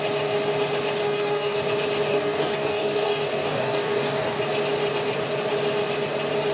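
WM210V benchtop metal lathe running with a steady whine, driving the carriage on power feed as a fixed cutter planes a spline groove into a steel axle shaft.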